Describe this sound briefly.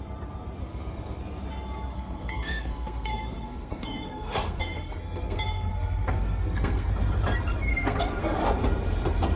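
EMD SD40-2W diesel locomotive sounding its air horn in the grade-crossing pattern, two long blasts, a short one and a long one, over the low rumble of its 16-cylinder two-stroke engine as it passes close by. After the horn the freight cars roll by with wheel squeal and a few clanks.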